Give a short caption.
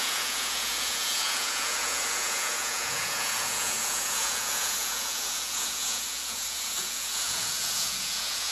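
Hand-held plasma cutter cutting through profiled steel sheet: a loud, steady hiss of the arc and air jet.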